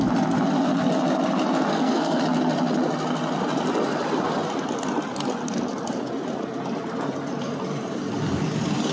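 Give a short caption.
Steady wind and road noise from riding an electric bike.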